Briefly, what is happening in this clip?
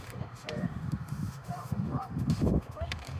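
Ice hockey stick blade clicking and scraping on asphalt during stickhandling, with many sharp irregular clicks over bursts of low rumbling noise.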